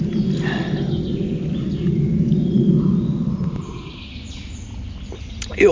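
A steady low rumble that dies away about four seconds in, leaving a quieter woodland background with a few faint bird calls.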